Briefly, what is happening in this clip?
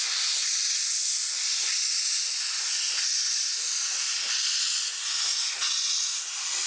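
Narrow-gauge steam locomotive hauling its train, with steam blasting from its open cylinder drain cocks: a loud, steady hiss of escaping steam over the knocks and low rumble of the moving train.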